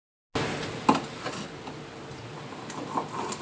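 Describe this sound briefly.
Half a lemon twisted back and forth on a hand lemon squeezer: faint rubbing, scraping and squelching in spells.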